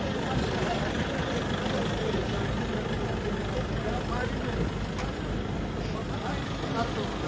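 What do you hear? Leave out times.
Pickup truck engines running at low speed, with a steady hum and people's voices murmuring around them.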